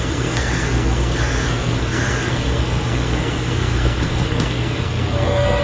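Steady low electrical hum and room noise from the recording setup, with three faint short sounds in the first half.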